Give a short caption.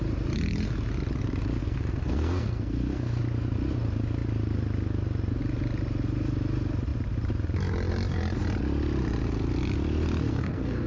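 Yamaha Raptor 700R's single-cylinder four-stroke engine running under way, rising and falling in pitch as the throttle is worked.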